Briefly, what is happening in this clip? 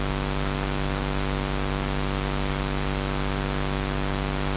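A steady hum made of several fixed tones over a faint even hiss, with no thunder or rain heard.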